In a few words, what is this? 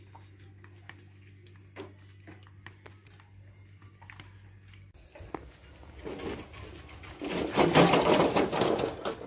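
wheelbarrow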